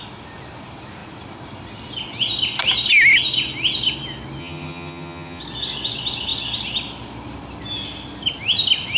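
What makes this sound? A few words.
songbird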